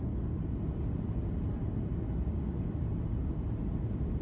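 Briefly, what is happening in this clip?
Steady low rumble of a Boeing 737 MAX 8's CFM LEAP-1B engines and airflow heard inside the passenger cabin during final approach to landing.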